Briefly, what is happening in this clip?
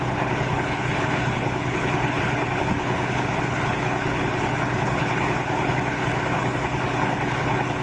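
Vehicle engine idling steadily, a constant low hum.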